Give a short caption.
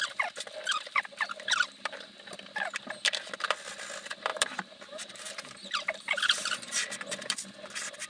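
A kitten crunching dry kibble from a ceramic bowl: faint crackly crunching and small clicks.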